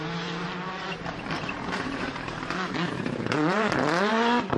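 Toyota Corolla WRC rally car's turbocharged four-cylinder engine running hard at speed. About three and a half seconds in, the engine note dips and climbs sharply several times as the revs fall and rise.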